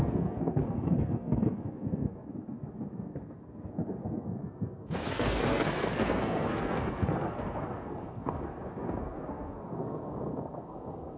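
Thunder from lightning strikes: a sudden crackling rumble at the start that eases off, then a second, sharper and brighter crack about five seconds in that rolls away in a long fading rumble.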